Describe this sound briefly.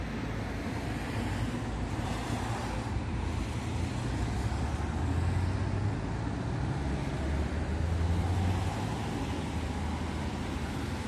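Steady road traffic on wet streets: cars and trucks passing, with a continuous low engine rumble and a wash of tyre noise that swells as vehicles go by.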